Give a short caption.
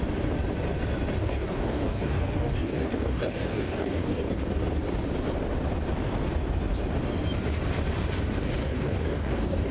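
Freight cars of a long mixed freight train rolling past: a steady rumble and clatter of steel wheels on the rails.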